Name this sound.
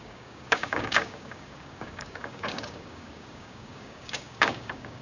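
clicks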